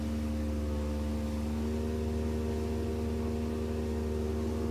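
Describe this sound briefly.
Outboard motor of a small open fishing boat running steadily under way at speed, a little under three-quarter throttle.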